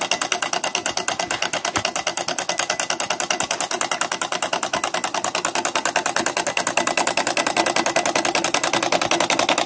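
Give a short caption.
Twin-flywheel model Stirling hot air engine running at speed.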